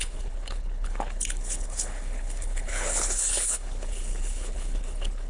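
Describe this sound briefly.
Close-miked biting and chewing of an avocado-topped pastry tart: many small crackles and clicks from the crust.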